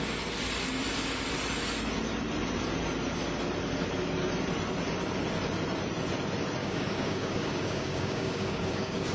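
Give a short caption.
Toilet roll and kitchen towel converting line running: a loud, steady machinery noise with a hum and a few faint steady tones.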